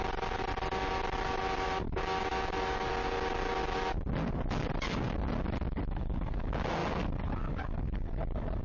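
A vehicle horn held down as one steady multi-note chord, with a brief gap about one and a half seconds in, cutting off about four seconds in: a warning blast at an oncoming car heading straight at the vehicle. After that come engine and road rumble, a few knocks and a short hiss.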